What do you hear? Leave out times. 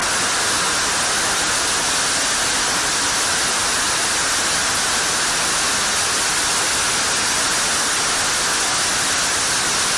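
F-16 jet engine running on a test stand in a hush house: a dense roar with a whine that slowly rises in pitch.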